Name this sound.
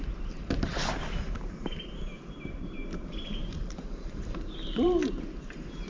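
fishing reel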